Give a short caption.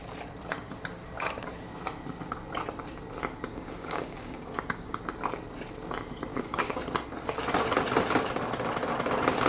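Model sternwheeler steam engine running on steam from a small boiler, beating slowly and evenly.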